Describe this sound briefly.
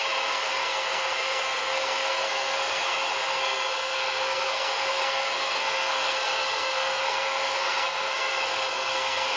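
Cordless drill running at steady speed, spinning a short aluminum arrow-shaft tube in its chuck while a mill bastard file is held against the turning tube to cut a 45-degree shoulder taper. The sound is a steady motor whine with the file's rasping hiss on the aluminum over it.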